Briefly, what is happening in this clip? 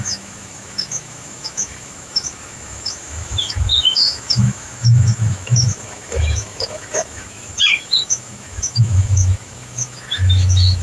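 House sparrow nestlings begging.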